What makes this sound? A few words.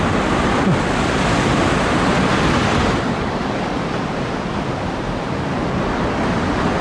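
dam spillway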